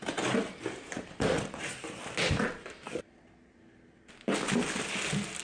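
A cardboard box being opened: a knife slitting the packing tape with sharp scraping and tearing, then after a short silence, rustling of plastic-bagged clothes being handled.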